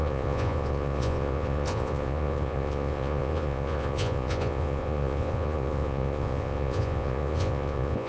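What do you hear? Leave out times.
A steady mechanical hum with a few faint, sharp clicks of a wrench on metal as the bolts of a chrome PTO housing are tightened.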